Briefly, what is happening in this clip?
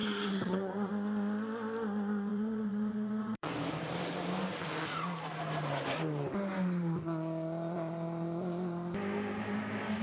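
Hill-climb race cars' engines revving hard as the cars accelerate past one after another, the pitch climbing and dropping back with each gear change.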